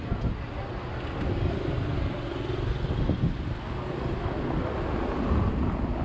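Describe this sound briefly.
City street ambience: passing traffic, scattered voices of passers-by, and wind buffeting the microphone with a heavy low rumble.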